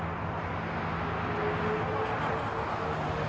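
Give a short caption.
Airbus A330-300's twin Rolls-Royce Trent 700 turbofans running as the airliner rolls on the runway.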